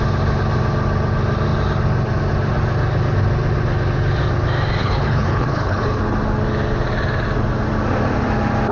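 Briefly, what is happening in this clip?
Tow truck engine idling steadily.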